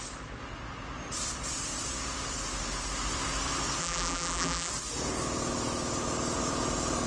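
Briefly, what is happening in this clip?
Compressed-air paint spray gun hissing as it lays clear coat onto a bus panel, the hiss swelling and easing with each pass, over a steady machine hum.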